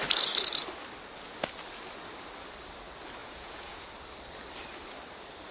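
Ancient murrelets calling: a rapid, buzzy trill about half a second in and another near the end, with short high chirps scattered between, over a steady hiss.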